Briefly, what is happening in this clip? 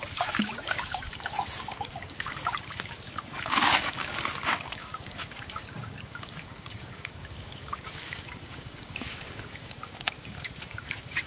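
Shallow pond water splashing and trickling as hands work in it, lifting a caught cuchia eel and handling it at a net basket.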